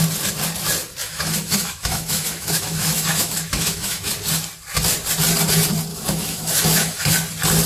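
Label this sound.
scrub brush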